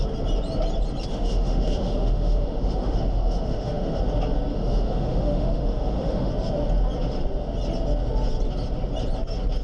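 Farm tractor running steadily, with constant rattling and clattering over the low engine rumble.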